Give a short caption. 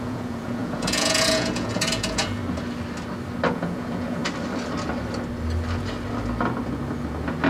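Small Magic Chef microwave oven running with a steady hum while the Halloween light string inside arcs.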